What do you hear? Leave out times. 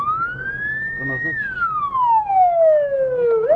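Police siren wailing steadily.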